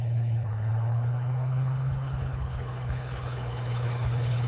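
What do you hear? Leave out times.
Farmall 756 tractor's six-cylinder engine running steadily while plowing snow with a rear blade.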